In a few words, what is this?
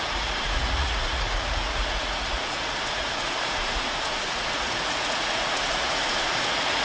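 rain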